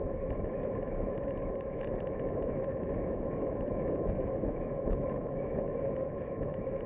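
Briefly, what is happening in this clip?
Bicycle riding along a smooth path, heard from a camera mounted on the bike: a steady rumble of tyres and wind with a constant hum and many small ticks and rattles.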